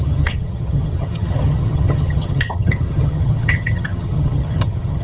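A few faint clicks and taps from handling a Chanel retractable dual-tip eyeshadow brush as its two halves are pulled apart and pushed shut, over a steady low hum.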